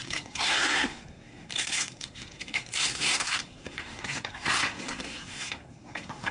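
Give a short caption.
Main blade of a Boker Plus multi-tool slicing through sheets of paper: a run of short papery swipes.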